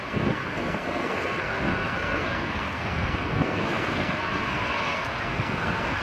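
Boeing 737-700 airliner taxiing, its two CFM56-7B turbofan engines running at taxi power with a steady jet whine.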